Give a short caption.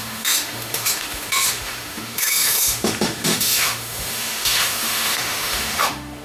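Soya chunks and onions frying and sizzling in a hot iron kadai on high flame, with a metal spatula repeatedly scraping and clanking against the pan as the chunks are tipped in and stirred.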